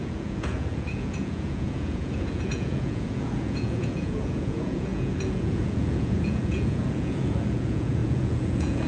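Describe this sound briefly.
Gym ambience: a steady low rumble with scattered metallic clinks of weights.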